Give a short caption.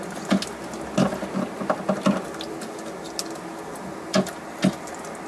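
Irregular sharp clicks and light crackles of straw nesting material in a wooden nest box as a sitting hen shifts on the nest, some coming in quick clusters.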